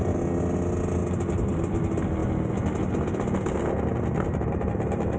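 Two-stroke dirt bike engines running at a fairly steady throttle while riding, heard from on board the bike.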